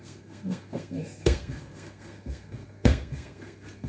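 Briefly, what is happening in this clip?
Hands rolling and pressing soft doughnut dough on a stone countertop: soft pats and rubbing, with three sharp knocks on the counter.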